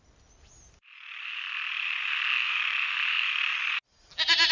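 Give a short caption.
A string of separate animal calls.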